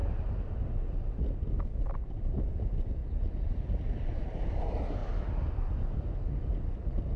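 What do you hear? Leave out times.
Steady low wind buffeting and road rumble from a car driving along a city street.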